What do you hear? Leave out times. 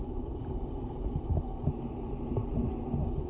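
Wind buffeting an action camera's microphone: a steady low rumble.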